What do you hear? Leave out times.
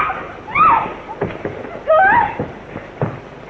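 High voices crying out and shrieking in short bursts during a scuffle.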